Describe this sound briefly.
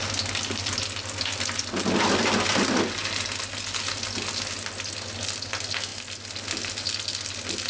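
Cubes of thick deep-fried tofu (atsuage) sizzling in hot oil in a frying pan, a dense steady crackle.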